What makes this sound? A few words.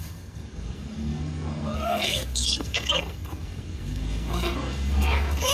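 puppy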